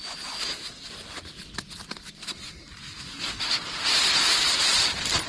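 Nylon stuff sack rustling as it is handled at its drawcord opening, with a few light clicks about two seconds in and a louder stretch of swishing fabric near the end.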